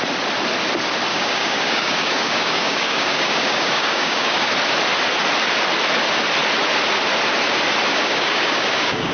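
Mountain stream rushing over boulders: a steady, loud rush of water. It changes abruptly about eight and a half seconds in.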